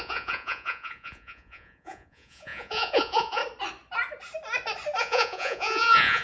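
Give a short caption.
A toddler laughing in two long runs of quick giggles.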